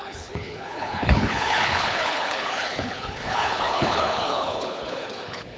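A heavy thud about a second in as a fighter is slammed onto the cage canvas, with a few smaller thuds around it. The crowd shouts and cheers loudly after the slam.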